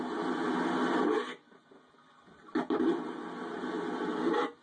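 Cruise-ship vacuum toilet flushed twice. Each flush is a loud rush of suction lasting about one and a half to two seconds. It swells just before the valve shuts and cuts off suddenly.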